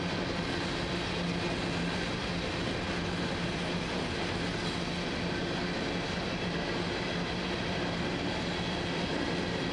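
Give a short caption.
Freight train cars rolling steadily past on the rails, a continuous even sound with a steady hum running through it.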